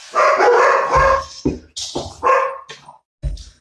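Pet dogs barking: a long burst of barking followed by several shorter barks.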